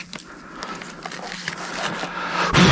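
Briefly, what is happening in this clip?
Light clicks and knocks from hands-on work.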